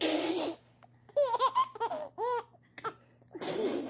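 Laughter: a short breathy burst, then a run of high-pitched laughing syllables, each rising and falling, about a second in, and another breathy burst near the end.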